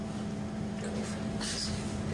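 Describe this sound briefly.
Steady drone of a city double-decker bus heard from inside its upper deck, a low engine hum with a held tone.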